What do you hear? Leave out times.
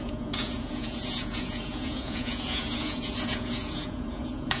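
Pumice stone scrubbing a hard-water ring off a porcelain toilet bowl: continuous scraping of stone on porcelain, stroke after stroke, as the stone wears the stain away.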